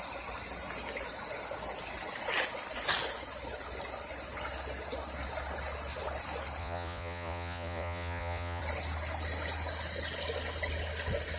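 A small brook trickling, faint and steady, with a low rumble coming in about halfway through.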